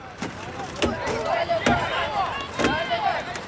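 Several voices calling and shouting at once, overlapping one another, with a few sharp knocks about once a second.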